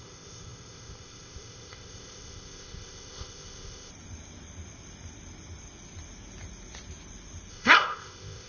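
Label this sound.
dog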